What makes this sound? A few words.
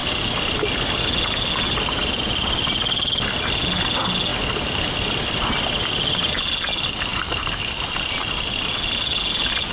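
cricket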